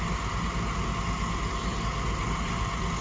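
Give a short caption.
Heavy diesel machinery running steadily, from a Sumitomo SH210 excavator and a wheel loader, as a low rumble with a steady whine.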